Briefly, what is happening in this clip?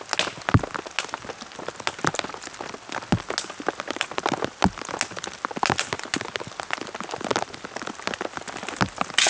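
Rain dripping and pattering onto the tarp shelter and wet forest floor, heard as a scatter of irregular sharp taps, with a small kindling fire crackling among them.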